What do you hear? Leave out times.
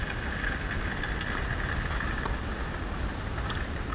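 Tennis rally on a clay court: a few faint, sharp racket-on-ball strikes.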